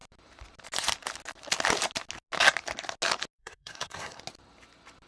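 Trading cards being handled and a card pack's wrapper being crinkled and torn open: a run of irregular rustles and sharp crackles, loudest between about a half and three and a half seconds in.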